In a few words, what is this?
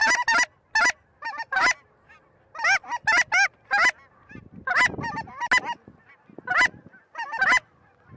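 goose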